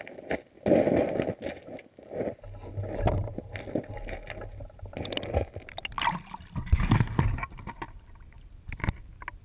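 Shallow creek water sloshing and gurgling around a camera held in the water, muffled and irregular, with a few sharp knocks and thumps in the second half.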